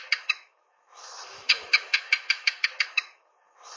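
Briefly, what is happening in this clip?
Wall lizard (house gecko) chirping.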